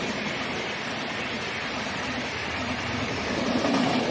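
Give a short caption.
Indian Railways express train.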